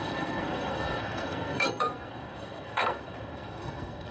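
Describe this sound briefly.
Several sharp metallic clinks of tie-down hardware on a flatbed trailer.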